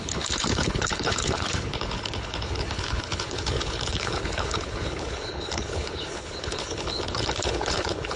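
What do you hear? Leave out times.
Rustling and wind rumble on a handheld camera carried on a walk.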